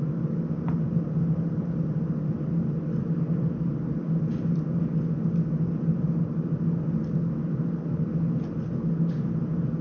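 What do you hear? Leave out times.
Steady low hum from a motor or appliance, with scattered light clicks and taps of small tools and parts handled on a workbench during soldering.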